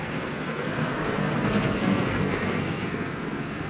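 A road vehicle passing close by: a steady rumbling noise that swells about halfway through and then eases off.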